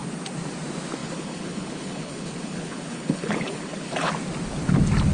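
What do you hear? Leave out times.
Open-water ambience from a small kayak: wind on the microphone with low gusting rumbles, water lapping at the plastic hull and scattered knocks from handling fishing gear.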